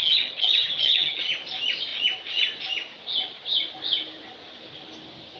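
Small birds chirping: a rapid, busy run of short high chirps that dies away about four seconds in.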